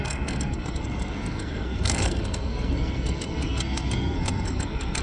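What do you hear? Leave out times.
Road and wind noise from riding an electric scooter.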